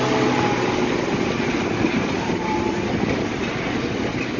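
Loaded Tata 1613 tipper truck's diesel engine running as the truck drives away over a rutted mud road, a steady rumble that slowly fades.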